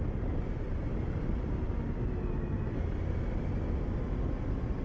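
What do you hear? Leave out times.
Motorcycle riding at a steady cruising speed: the engine running evenly under a constant rush of wind noise.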